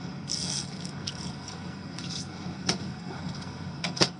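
Sportfishing boat's engine running steadily with a low hum, under scattered sharp clicks and knocks of rod and reel gear in the cockpit; the loudest knock comes about four seconds in.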